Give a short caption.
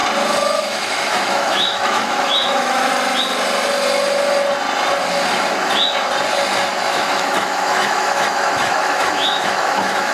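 Electric wood lathe running steadily with a hum while a wooden kokeshi doll blank is turned, a hand-held cutting tool shaving the spinning wood.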